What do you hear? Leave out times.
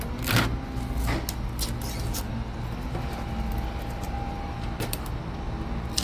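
Window tint film being handled and pulled apart on a glass board: light crinkling with scattered sharp clicks, over a steady low shop hum.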